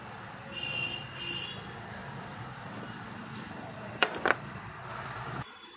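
A large kitchen knife chopping through hard pumpkin onto a cutting board: two sharp knocks a fraction of a second apart about four seconds in. Under it runs a steady low rumble that cuts off suddenly near the end.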